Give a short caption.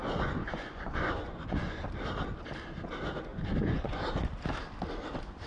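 A runner breathing hard with his footfalls on the road while running fast uphill on the last rep of a hill session.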